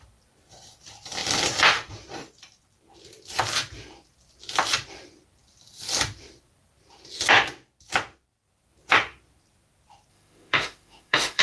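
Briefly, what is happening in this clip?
Chef's knife slicing and chopping an onion on a wooden cutting board.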